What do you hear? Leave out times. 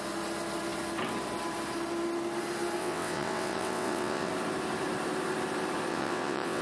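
Komatsu PC160 excavator's diesel engine running steadily.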